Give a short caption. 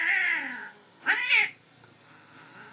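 Two male domestic cats yowling at each other in a territorial standoff.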